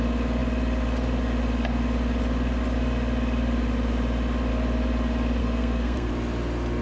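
Diesel engines of a Kubota mini excavator and a Bobcat compact machine running steadily while the excavator works its boom. The engine note changes suddenly a little before the end.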